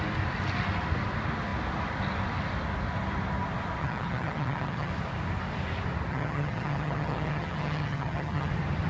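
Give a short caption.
Steady hum of road traffic, with low engine tones that slowly come and go as vehicles pass.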